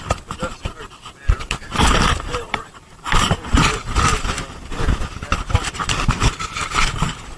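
Handling noise of a camera being moved and covered: irregular scraping, rustling and rubbing with short knocks, busier from about one and a half seconds in.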